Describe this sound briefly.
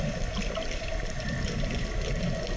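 Muffled sea water heard through a submerged camera.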